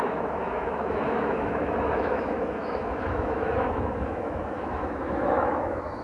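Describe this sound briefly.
Two military helicopters flying overhead: a steady rotor and engine drone with a low rumble underneath.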